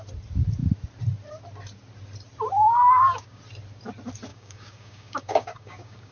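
A few low thuds near the start, then one drawn-out call from an animal about two and a half seconds in, rising and then held, with faint clucks and scuffs around it.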